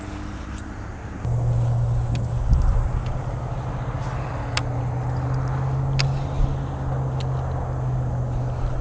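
A small boat's motor running with a steady low hum that starts about a second in, with a few sharp clicks over it.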